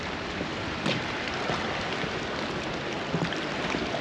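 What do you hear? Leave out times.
Small waves lapping at the jetty in a light breeze, a steady wash of water noise, with faint footsteps on the jetty's boards.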